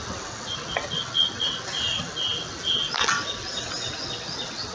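Film compartment door of a Yashica Super-8 movie camera being opened by hand: a faint click about a second in, then a sharp latch click about three seconds in with a brief ring after it as the door comes free.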